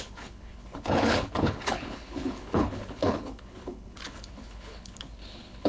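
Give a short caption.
Wooden knocks and scrapes of a plywood enclosure and PVC cannon barrels being handled on a wooden workbench.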